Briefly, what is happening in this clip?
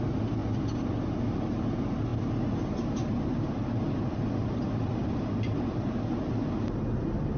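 Steady low rumble of a Boeing 787-10's cabin in flight: engine and airflow noise.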